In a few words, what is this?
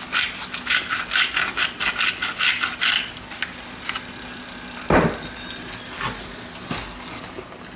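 stirring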